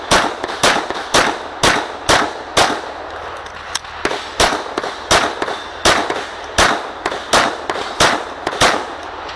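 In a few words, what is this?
pistol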